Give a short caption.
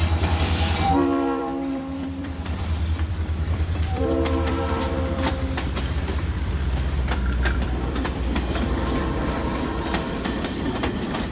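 Diesel locomotive's engine drone growing louder as it approaches.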